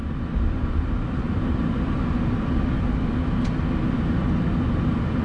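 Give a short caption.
Steady flight-deck rumble and hum of a Boeing 737-800 taxiing on its CFM56-7B engines.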